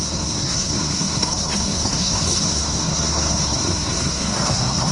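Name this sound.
ute engine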